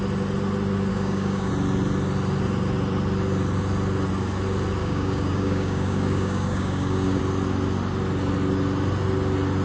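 Cordless auto airbrush's built-in compressor running steadily at about 30 PSI while spraying coating, a constant motor hum with the hiss of air at the nozzle.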